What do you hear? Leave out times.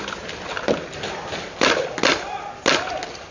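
Paintball fire: about ten sharp pops at irregular intervals, some in quick pairs, from paintball markers shooting.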